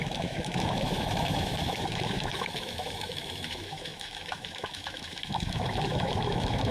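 Scuba diver's regulator bubbles heard underwater: a long stream of exhaled bubbles, a lull of about a second and a half while the diver breathes in, then bubbles again.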